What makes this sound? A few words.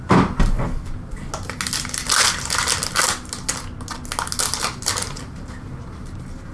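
card pack wrapper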